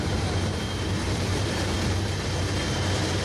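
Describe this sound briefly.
A freight train of gondola cars rolling past, with a steady rumble of wheels on rail and scattered sharp clicks from the wheels over the rail joints.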